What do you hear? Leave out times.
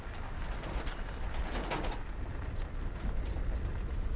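Vehicle driving on a gravel dirt road.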